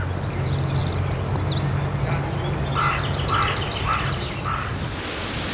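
Outdoor park ambience: small birds chirp faintly over a low steady hum. About three seconds in, a bird gives four short calls, each about half a second apart.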